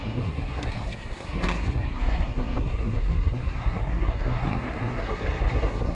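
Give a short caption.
Wind buffeting a helmet-mounted action camera's microphone during a fast mountain-bike descent, a steady low rumble mixed with tyre and trail noise from the bike.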